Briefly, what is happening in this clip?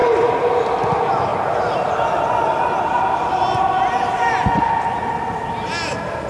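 Football players' voices calling and shouting across the pitch of an empty stadium.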